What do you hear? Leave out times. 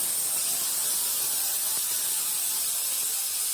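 Handheld 300W pulsed fiber laser cleaner firing on rusty metal: a steady, even hiss without a break.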